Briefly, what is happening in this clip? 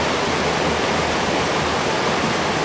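Mountain valley stream, its water rushing in a steady, even flow.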